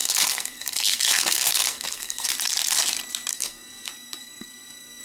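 A trading-card pack wrapper crinkling as it is torn open and handled, in a run of sharp crackles lasting nearly four seconds that then stops. A faint steady high-pitched whine from a PC fan runs underneath.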